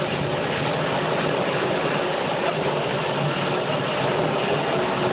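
Steady mechanical drone of machinery running in a carpet-washing plant, a loud even noise with a low hum under it.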